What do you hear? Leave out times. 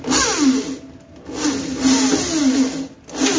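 Corded electric drill run in about four short bursts against a steel panel board box, its motor speeding up and slowing down with each burst.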